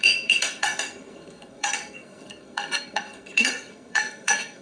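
Metal spoon scraping and tapping against the inside of a glass mixing bowl as batter is scraped out. It makes a run of irregular sharp clinks, each with a short ring.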